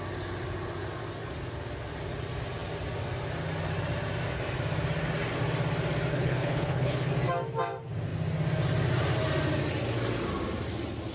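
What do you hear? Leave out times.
Diesel-hauled freight trains passing close by: a GM-class locomotive's engine rumble and its hopper wagons rolling past.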